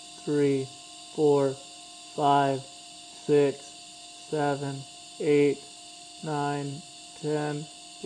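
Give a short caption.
Steady electrical hum of a TIG welding arc from a Miller Dynasty 210 on thin stainless tubing.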